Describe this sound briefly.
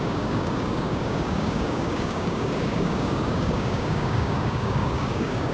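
Mountain river rushing over rocks through whitewater rapids close by, a steady loud rush of water; the river is running high.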